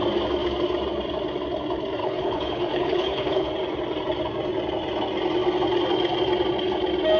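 OO gauge model BR Class 37 diesel locomotive with a DCC sound decoder: the diesel engine sound running steadily as it draws a freight train, with one horn blast of about a second near the end.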